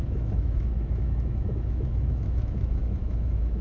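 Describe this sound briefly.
Car driving over a rough, rutted sandy dirt track, heard from inside the cabin: a steady low rumble of engine and tyres.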